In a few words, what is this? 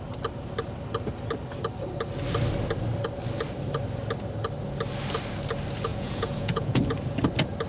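car indicator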